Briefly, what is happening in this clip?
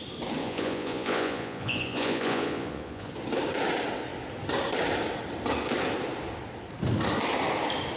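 A squash rally: the ball is struck by rackets and smacks against the court walls at an irregular rapid pace, with short squeaks of court shoes on the wooden floor between the shots.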